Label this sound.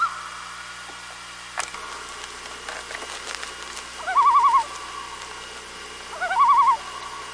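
bird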